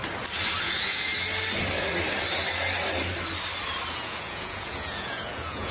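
A power tool running steadily, with its motor pitch gliding slowly. It rises to full loudness about half a second in and eases slightly in the second half.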